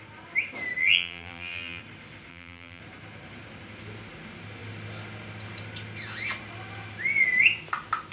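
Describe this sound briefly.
Rose-ringed (Indian ringneck) parakeet whistling.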